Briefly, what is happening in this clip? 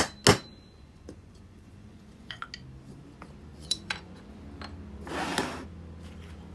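Hammer striking a steel hand tool set against a wooden jig block.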